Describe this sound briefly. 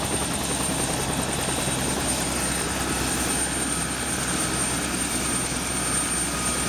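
Bell 206 JetRanger helicopter running on the ground, its two-blade rotor turning steadily and the Allison 250 turboshaft giving a high whine.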